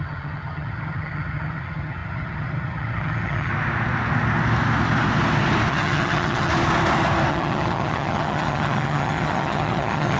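Airbus A320's twin IAE V2500 turbofans running as it lines up for takeoff, a broad jet noise that swells and turns more hissing about three to five seconds in as thrust comes up, then holds steady.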